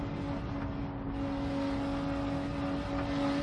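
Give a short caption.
Single-turbo BMW race car engine pulling hard on track.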